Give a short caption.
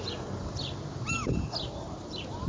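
Birds calling.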